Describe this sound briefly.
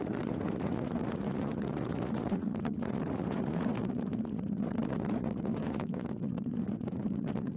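Muffled, steady rumble of a mountain bike riding over a dirt trail, with frequent small rattles and knocks from the bumps. It is heard through an iPhone sealed in a waterproof case.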